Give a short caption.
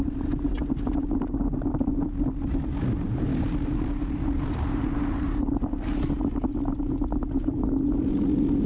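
Steady rumble of wind and road noise on the microphone of a camera riding on a moving bicycle, with a few brief knocks from bumps.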